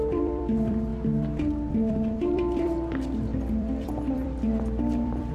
Murano, Venezia, Italie - Hang Drum in Murano
A man playing Hang Drum in Murano, Zoom H6